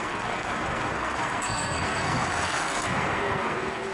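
Street ambience: a steady hiss of traffic, with a brief high ringing tone about one and a half seconds in and a short swell of noise just before three seconds.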